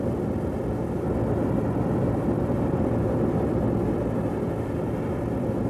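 Jet airliner in flight: a steady, even engine drone with a low hum.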